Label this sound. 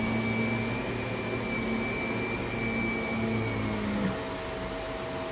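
vacuum cleaner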